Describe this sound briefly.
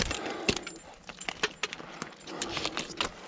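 Climbing and rigging hardware clinking: irregular light metallic jingles and clicks.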